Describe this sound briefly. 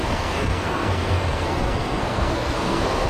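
Ocean surf washing steadily onto the beach.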